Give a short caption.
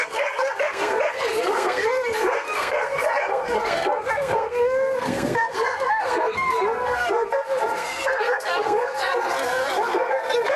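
Many vizslas on leads barking and whining together, with people talking among them.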